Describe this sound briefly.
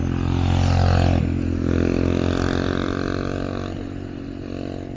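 Steady hum of road traffic on a city main road.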